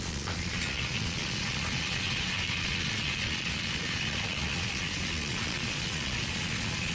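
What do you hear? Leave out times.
Food sizzling steadily in a frying pan.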